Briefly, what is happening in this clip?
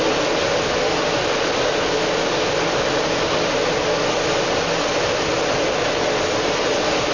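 Steady air-handling noise with a low hum.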